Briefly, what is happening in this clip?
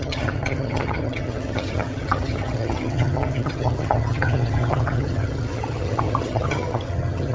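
Coconut-milk rendang broth with beef simmering in a stainless-steel pot at the boil, bubbling with many small pops and ticks, over a steady low hum.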